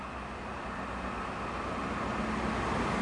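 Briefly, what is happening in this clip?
A diesel railcar approaching along the track.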